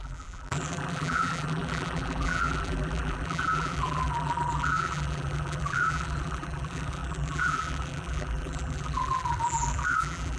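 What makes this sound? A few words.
bird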